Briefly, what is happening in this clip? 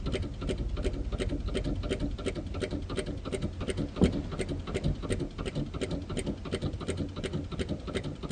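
Small flame-heated Stirling hot-air engine running, its mechanism clicking in a fast, even rhythm.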